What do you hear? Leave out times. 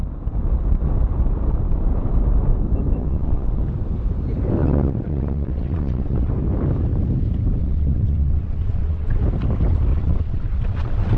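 Wind buffeting the microphone on a boat at sea, over the wash of the waves.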